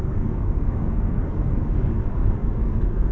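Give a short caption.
A car's engine and tyres running on the road as a steady low rumble.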